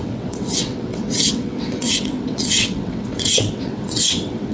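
Wooden pencil being turned in a small hand-held plastic Doms crystal sharpener, its blade shaving the wood with a dry scraping rasp on each turn. About eight strokes come in a steady rhythm, roughly one every three-quarters of a second.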